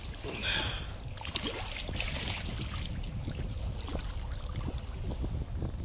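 Wind rumbling on the microphone over water sloshing and splashing against a kayak, with scattered small knocks and clicks.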